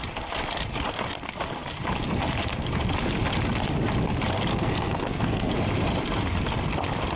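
Mountain bike riding down a rocky singletrack: tyres crunching over loose stones, with many quick clicks and rattles from the bike, and a low rumble that grows louder about one and a half seconds in.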